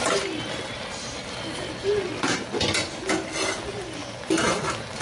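A utensil clinking and scraping against a metal cooking pot, several separate sharp clatters as food is handled in the pot.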